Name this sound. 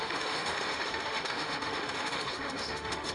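excavator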